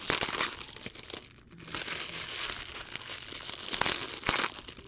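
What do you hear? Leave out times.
Foil trading-card pack wrappers crinkling and tearing as packs are ripped open and crumpled by hand, in irregular bursts with short pauses.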